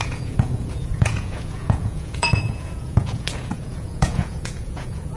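Volleyball being bounced and struck, a run of sharp thuds about one every two-thirds of a second.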